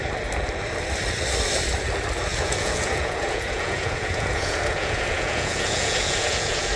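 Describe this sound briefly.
Steady rumble of wheels rolling over pavement while moving, with wind buffeting the microphone.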